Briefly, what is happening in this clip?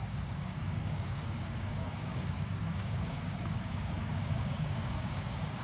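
Steady outdoor background: a continuous high-pitched drone over a low, even rumble, with no distinct events.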